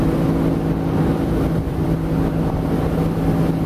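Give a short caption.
Motorboat engine running steadily at cruising speed, a constant droning hum.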